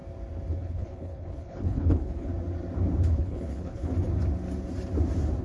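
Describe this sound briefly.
Tokyo Monorail train heard from its front cab while running along the concrete guideway: a steady low rumble with irregular heavier bumps.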